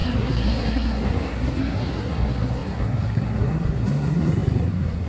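Steady road traffic from a busy multi-lane road, a constant rumble of engines and tyres, with one vehicle growing louder about three and a half to four and a half seconds in.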